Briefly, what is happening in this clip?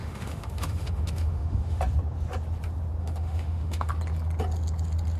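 Ride-on sand digger worked by hand, its metal arm and scoop giving scattered clinks, knocks and scrapes in the sand, over a steady low rumble.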